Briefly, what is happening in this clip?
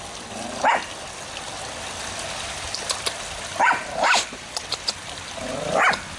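Small white dog barking in short, sharp, high yaps.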